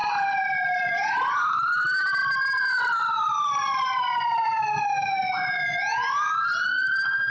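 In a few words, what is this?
siren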